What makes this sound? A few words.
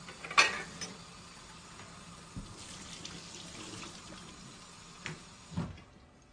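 water tap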